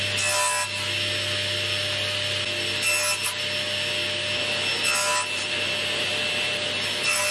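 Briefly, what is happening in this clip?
Table saw running and cutting plywood: a steady motor hum under a continuous cutting hiss.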